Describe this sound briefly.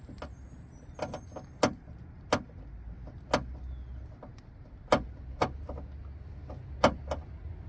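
Irregular sharp metallic clicks and clinks of a screwdriver working a screw out of a steel bracket on a car door's inner frame, over a steady low rumble.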